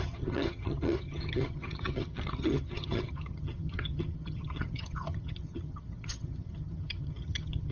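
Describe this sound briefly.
Close-miked eating: a round chocolate-coated crispy biscuit bitten and chewed.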